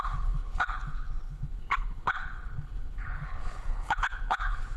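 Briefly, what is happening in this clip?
Wild turkeys calling: scattered sharp clucks and short yelps.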